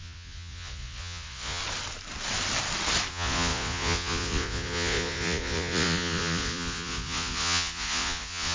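Dry crackling and rustling noise full of small irregular clicks, building up about two seconds in and carrying on steadily.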